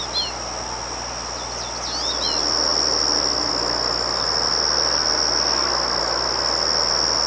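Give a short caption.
A chorus of insects trilling steadily on one high pitch.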